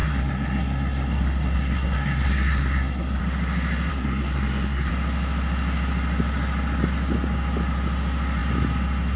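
KiwiRail diesel locomotive approaching from a distance, its engine a steady low drone. Some wind buffets the microphone in the last few seconds.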